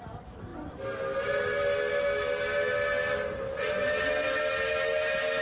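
Steam locomotive's chime whistle blowing one long blast, a chord of several steady tones that starts about half a second in and wavers briefly midway.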